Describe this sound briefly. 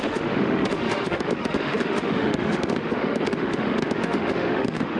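Fireworks going off in a dense, unbroken crackle of many rapid small bangs.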